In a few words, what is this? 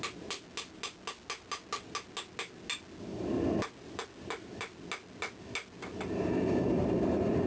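hammer strikes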